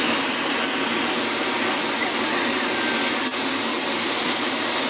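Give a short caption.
A gas torch hisses steadily as it heats a steel bar. After a cut, a hammer strikes steel on an anvil in quick groups of blows, each strike ringing, as it curls a hinge strap around a pin in a bending jig to form the hinge barrel.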